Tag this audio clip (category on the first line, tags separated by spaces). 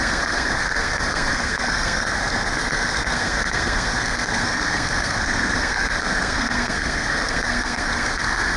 Soundscapes > Nature
sound-installation nature natural-soundscape modified-soundscape raspberry-pi alice-holt-forest Dendrophone artistic-intervention phenological-recording data-to-sound soundscape weather-data field-recording